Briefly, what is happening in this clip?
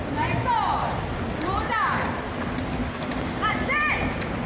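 Distant voices: short, high-pitched calls and shouts come one after another, over a faint steady low hum.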